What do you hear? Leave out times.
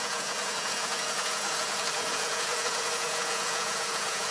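Kubota KL270 half-track tractor's diesel engine running steadily under load as it drives a Kobashi levee-forming machine along a paddy edge, the implement shaping a mud levee.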